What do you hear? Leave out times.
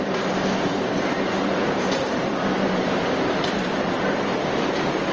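Subway train in a station: a steady rumble with a low hum running underneath, and a few light clicks.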